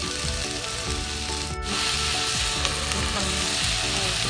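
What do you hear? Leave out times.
Cubed squash, long beans and green chilies sizzling steadily in oil in a wok, stirred and turned with a wooden spatula.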